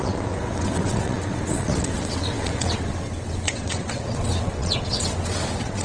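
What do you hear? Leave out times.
A Jindo dog quietly chewing and licking a stick of soft, warm garaetteok rice cake, with soft wet mouth clicks over a faint steady background and scattered faint high chirps.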